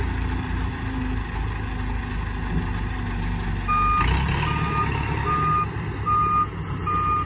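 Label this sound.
tractor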